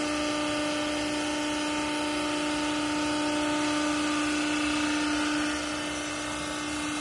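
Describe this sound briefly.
Hydraulic power unit of a vertical cloth baler running with a steady hum and whine.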